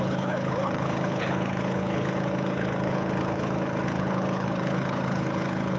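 A small wooden boat's motor running steadily as the boat travels under way, holding one even pitch and speed with no revving.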